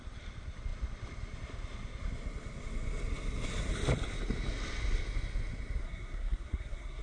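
Ocean surf washing around a camera held at water level: a steady low rumble of water and wind on the microphone, with a sharp splash about four seconds in as a breaking wave crashes over the lens.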